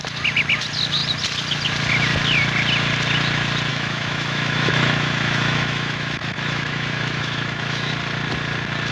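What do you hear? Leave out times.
Many birds chirping in quick, overlapping calls, with scattered short rustles.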